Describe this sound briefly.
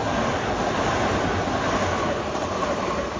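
Japanese level-crossing alarm ringing steadily while a red-and-cream Kintetsu Minami-Osaka Line electric train passes over the crossing.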